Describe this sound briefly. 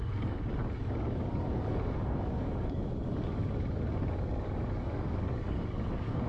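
Yamaha motorcycle running steadily while being ridden, its engine a constant low rumble under road and wind noise.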